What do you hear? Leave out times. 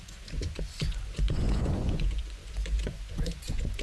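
Clicking keys of a computer keyboard as a short HTML tag is typed into a code editor.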